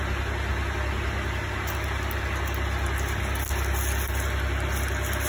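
Steady low machine hum, even throughout.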